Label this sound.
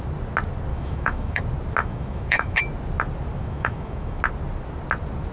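footsteps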